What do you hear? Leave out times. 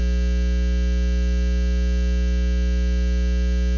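Steady electrical mains hum with its overtones, with a few faint brief sounds over it.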